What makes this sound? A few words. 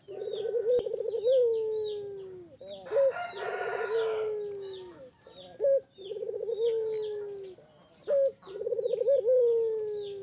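dove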